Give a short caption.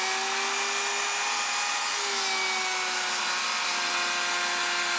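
Handheld electric router cutting a 3/4-inch dado across a wooden board. It runs as a steady high motor whine over the rush of the bit in the wood, its pitch dipping slightly and recovering now and then as the load changes.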